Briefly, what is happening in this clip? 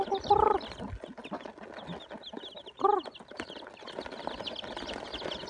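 A brood of young chicks peeping nonstop in a dense, high-pitched chorus.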